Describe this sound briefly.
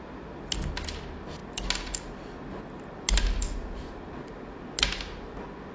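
Clear plastic nail-extension tips being popped off cured builder-gel nails with tweezers: a run of about seven sharp clicks and snaps, irregularly spaced, some with a dull knock.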